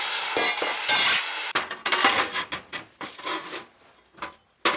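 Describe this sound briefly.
Metal parts and a steel plate knocked and clattering as they are set down and handled on a steel welding table, in short separate bursts.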